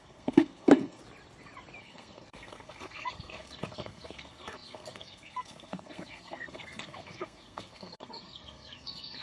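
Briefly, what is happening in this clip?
Farmyard chickens.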